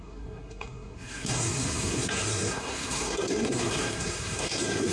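A kitchen tap is turned on about one and a half seconds in, and water runs steadily into the sink, with a single knock soon after.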